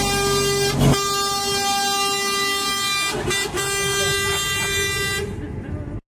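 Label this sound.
air horn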